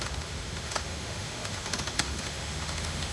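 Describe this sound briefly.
Typing on a computer keyboard: irregular clicks of keys being struck.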